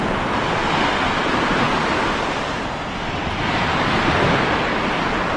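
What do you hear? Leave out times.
Small Gulf of Mexico waves breaking and washing up a sandy beach.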